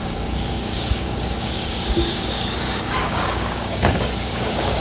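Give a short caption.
1/8-scale electric RC buggies running on a dirt track, a faint whir under a steady low rumble of outdoor noise.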